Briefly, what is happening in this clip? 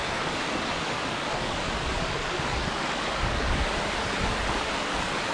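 Dimossari waterfall pouring into its pool.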